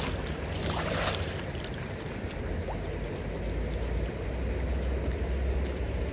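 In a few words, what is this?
fish splash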